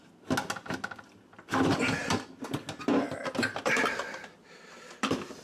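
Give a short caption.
Plastic dishwasher parts clicking, knocking and clattering against the stainless-steel tub as the filter assembly is handled and pulled out, with a dense run of small clicks early on and a few louder clatters later.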